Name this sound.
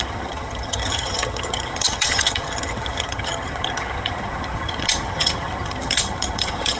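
carabiners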